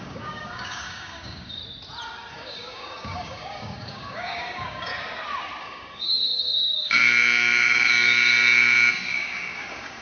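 Gymnasium scoreboard horn giving one steady, loud buzz for about two seconds, starting about six and a half seconds in: the horn at the end of the game clock. Before it, a basketball bouncing on the hardwood court among crowd voices.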